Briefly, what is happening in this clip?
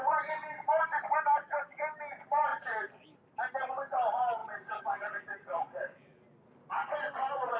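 A person's voice talking in short phrases separated by brief pauses, with a thin, telephone-like sound.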